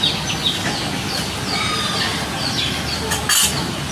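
Birds chirping steadily, short high falling notes about three a second, with one sharp clink of crockery set down about three and a half seconds in.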